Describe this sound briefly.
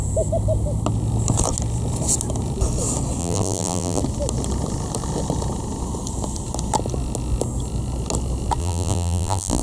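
Steady low wind rumble on the microphone, broken by irregular sharp clicks and crackles of the camera being handled.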